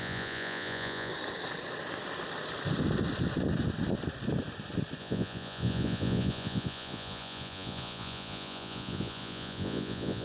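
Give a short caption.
Wind buffeting the phone's microphone in gusts.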